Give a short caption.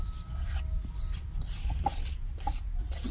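Gritty scraping and rubbing of metal tools and pipes against wet concrete in a metal mortar mould, in several long strokes with a couple of sharp knocks.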